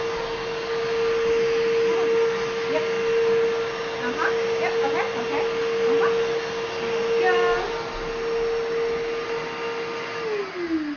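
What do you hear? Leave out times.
Household vacuum cleaner switched on and running with a steady whine.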